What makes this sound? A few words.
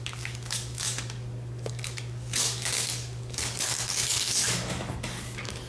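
plastic wrap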